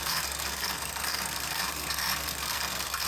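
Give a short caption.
Live-steam model steam roller running and driving a small drill press through a spring belt.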